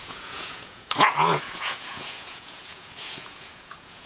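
Greater Swiss Mountain Dog puppy giving one short growling bark about a second in, the loudest sound here, with softer rustling and huffing around it during rough play.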